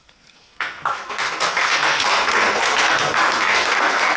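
Audience applause breaking out suddenly about a second in after a short hush, then dense, steady clapping from a small crowd.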